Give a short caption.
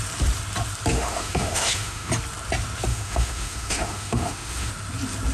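Food frying in a pan with a steady sizzle, while a spatula stirs and scrapes, knocking against the pan in scattered sharp clicks.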